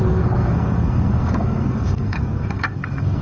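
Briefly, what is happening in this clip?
Low, steady rumble of a motor vehicle's engine.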